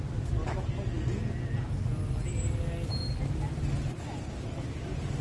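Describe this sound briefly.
Busy city street: a steady traffic rumble from passing cars and motorcycles, car horns tooting now and then, and the voices of passers-by.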